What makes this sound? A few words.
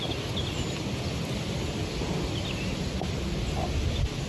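munia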